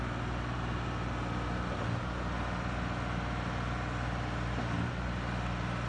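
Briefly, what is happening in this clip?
Diesel engines of a volumetric concrete mixer truck and a concrete pump truck running steadily while concrete is mixed and pumped, a continuous low hum.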